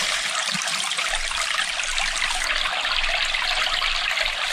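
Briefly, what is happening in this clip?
A small forest stream trickling steadily.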